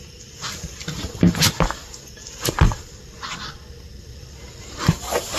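Gum-rubber soles of New Balance 574 sneakers tapping and scuffing on a cork floor: a few sharp taps about one and a half and two and a half seconds in, the loudest near the middle, then a rough shuffling scuff near the end.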